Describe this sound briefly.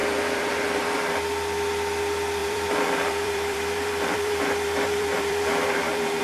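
Dirt Devil Platinum 1000 bagged upright vacuum cleaner running, its motor whine rising as the power is turned up, with intermittent rattling that the owner puts down to something loose inside on high power.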